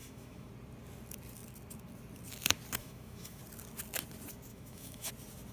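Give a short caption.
Adhesive medical tape being handled and wrapped around a fingertip: scattered small clicks and taps, with a few short rasps of tape being pulled off the roll or torn.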